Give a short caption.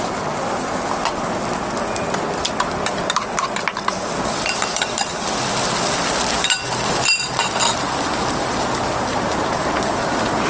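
Egg and shredded cabbage frying on a flat-top griddle with a steady sizzle.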